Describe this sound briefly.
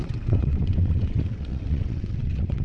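Downhill mountain bike rattling and clattering as it rolls fast over dirt trail and wooden boardwalk, with heavy wind buffeting the microphone.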